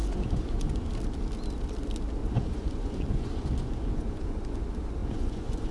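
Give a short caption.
Steady low rumble inside a stopped car's cabin in the rain.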